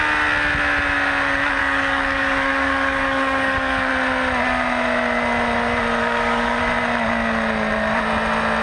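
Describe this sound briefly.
Suzuki GSX-R600 K4 inline-four sportbike engine running hard at high revs, with wind noise at track speed.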